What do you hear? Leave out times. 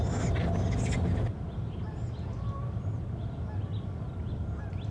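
Acorn woodpeckers giving short raucous calls over and over above a steady low rumble.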